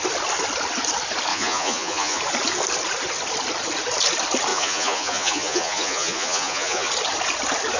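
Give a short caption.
Steady rush of a shallow stream running over rocks, with a few faint clicks.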